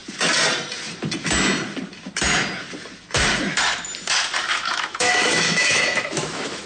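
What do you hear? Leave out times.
A string of loud metallic clatters and bangs from a frying pan swung and kitchen things knocked about, about eight sharp impacts with short metallic ringing.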